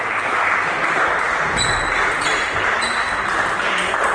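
Table tennis rally: the plastic ball clicking sharply off the bats and the table, several hits about half a second apart, over a steady hiss.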